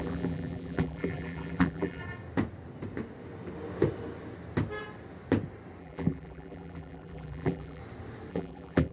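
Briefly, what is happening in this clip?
A stick beating a cotton-filled quilt.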